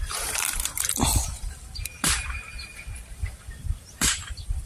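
Close handling noise: rustling and a few sharp clicks and taps as hands work a small fish off the hook.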